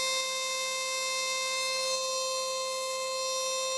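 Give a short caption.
A mini half-bridge solid-state Tesla coil's spark discharge sounding as a loud, steady buzzing note at the interrupter's pulse rate.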